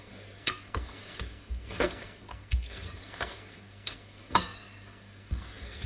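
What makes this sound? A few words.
cleaver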